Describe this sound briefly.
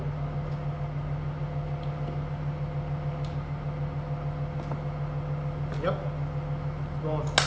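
Engine running steadily while out of the vehicle, hung from an engine crane: an even low, pulsing run at idle.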